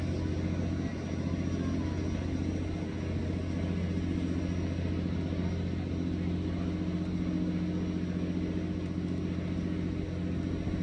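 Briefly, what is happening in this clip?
Tour boat's engine running steadily under way: a low, even drone.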